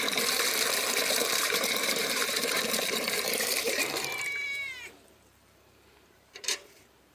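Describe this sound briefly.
A domestic cat meowing.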